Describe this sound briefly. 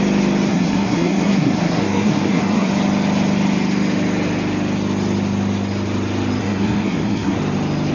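Machinery of a sawdust drying and wood pellet line running steadily: a loud, even drone with several held low tones.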